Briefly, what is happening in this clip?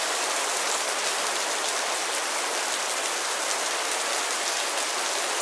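Mild rain falling steadily on a roof: an even, dense patter of drops with no breaks or changes.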